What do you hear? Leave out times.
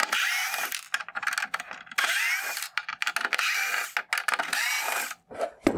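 Screwdriver backing T10 Torx screws out of a plastic headlight housing, in many short spells with brief pauses between them.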